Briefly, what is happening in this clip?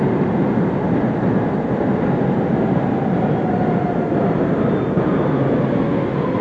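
Steady, dense rumbling noise, like a passing train or vehicle.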